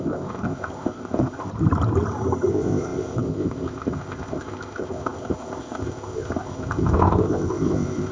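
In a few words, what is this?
scuba bubbles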